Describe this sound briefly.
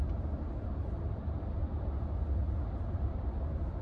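Steady low rumble of a car on the move, heard from inside the cabin: road and engine noise with no other distinct events.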